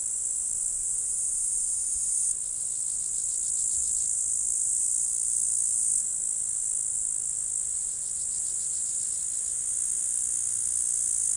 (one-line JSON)
{"title": "Chindrieux, France - prairie zen", "date": "2022-07-10 18:00:00", "description": "Au bord de la route du col du Sapenay une prairie sèche très diversifiée entourée de forêt, combinaisons rythmiques favorables à l'apaisement . Passage d'une voiture en descente et d'un scooter en montée.", "latitude": "45.83", "longitude": "5.87", "altitude": "846", "timezone": "Europe/Paris"}